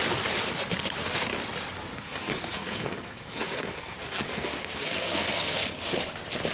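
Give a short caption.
Dry fallen leaves rustling and crunching irregularly as two briard puppies romp and scuffle through a leaf pile.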